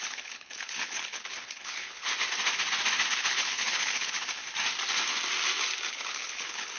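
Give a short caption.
A bag of crushed saltine crackers crinkling as it is shaken and squeezed empty over a stainless steel mixing bowl, with cracker pieces falling into the bowl.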